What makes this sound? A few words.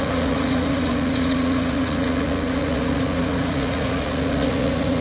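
lawn mower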